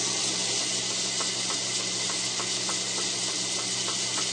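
Belt-driven metal lathe running at speed with an off-centre casting and counterweight bolted to its faceplate: a steady motor hum and hiss with a faint regular tick about three or four times a second. The load is close to balanced and shakes only a little.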